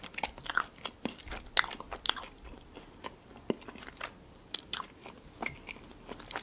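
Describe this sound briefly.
Close-miked eating sounds: biting into and chewing a piece of bread topped with red caviar, with many short wet mouth clicks and soft crunches.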